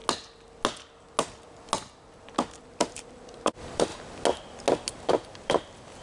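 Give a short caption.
Wetterlings large hunting axe chopping into a dead, rotten log, hewing a flat spot, in sharp single strikes.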